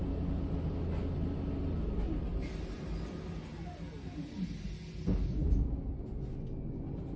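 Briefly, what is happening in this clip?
Inside a MAN Lion's City 12C EfficientHybrid city bus stopping and pulling away.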